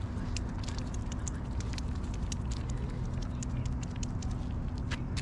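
Dry grass crackling close by in many quick, irregular sharp clicks, over a steady low rumble.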